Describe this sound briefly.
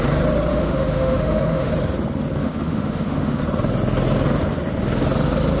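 Predator 6.5 hp single-cylinder four-stroke engine on a drift trike running while riding.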